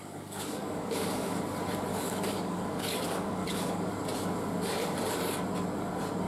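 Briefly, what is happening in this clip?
Wooden spoon stirring dry muffin mix of flour, sugar and bicarbonate of soda in a large mixing bowl.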